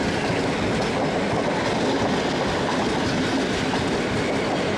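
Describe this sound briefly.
EP07 electric locomotive and its TLK passenger coaches rolling past while pulling out of the station: a steady rumble of wheels with clickety-clack over the rail joints.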